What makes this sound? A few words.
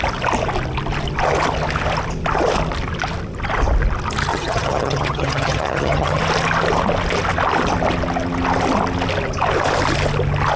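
wading water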